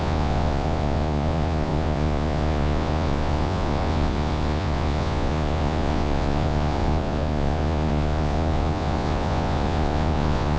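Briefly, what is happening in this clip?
A car driving on a gravel road, heard from on board: a steady rumble of tyres on gravel and road noise, with the engine note rising and falling gently.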